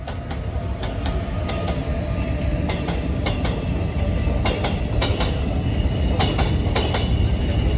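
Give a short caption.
A passenger train of vintage Wagons-Lits carriages hauled by an electric locomotive rolls past. The wheels click over rail joints and points, over a heavy rumble with a thin high wheel squeal.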